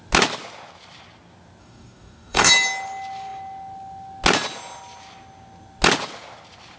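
Four shots from a CZ P-10 C 9mm pistol, about two seconds apart. The second shot is followed by a steel plate target ringing like a bell for about two seconds, the sign of the one hit; the other three shots miss the steel.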